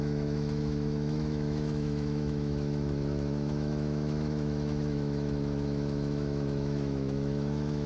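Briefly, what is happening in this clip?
Regulmoto Seven Medalist 150E pit bike's single-cylinder four-stroke engine running at steady, high revs while riding over snow.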